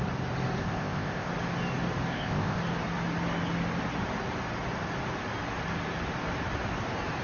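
Steady low hum from a 1959 Pontiac Bonneville convertible while its power top folds down, easing off a little about halfway through.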